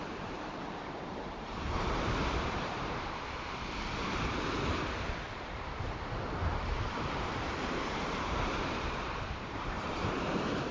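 Gulf surf breaking and washing up the sand at the shoreline, swelling and ebbing as the waves come in, with wind buffeting the microphone.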